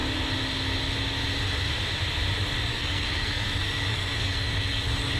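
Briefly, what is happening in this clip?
Honda TRX400EX quad's single-cylinder four-stroke engine running at speed, its pitch rising and falling a few times with the throttle. Heavy wind rumble on the helmet-mounted camera's microphone.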